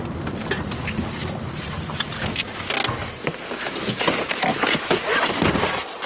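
Steady engine and road rumble inside a moving car's cabin, then about halfway through a sharp clack and a run of clicks and knocks as the car door opens and people climb out.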